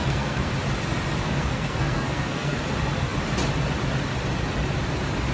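Steady rumble and hiss of city street traffic, with one light click about three and a half seconds in.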